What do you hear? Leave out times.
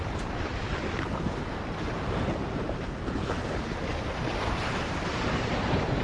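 Small waves washing onto a sandy shore, with wind buffeting the microphone as a steady low rumble.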